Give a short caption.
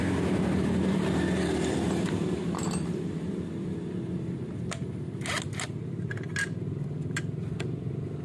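Cordless driver with a socket bit running in several short bursts as it runs in the clutch bolts.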